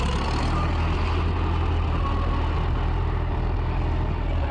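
Mahindra 415 DI tractor's diesel engine running steadily under load while pulling a nine-tine spring cultivator through the soil.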